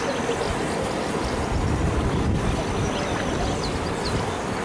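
Wind rumbling on the microphone in uneven gusts, strongest about two seconds in, with a few faint high chirps.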